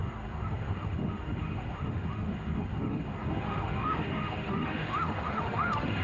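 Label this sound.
helicopter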